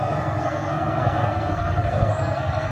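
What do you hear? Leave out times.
Diesel train running with a steady low rumble as it pulls away along the track.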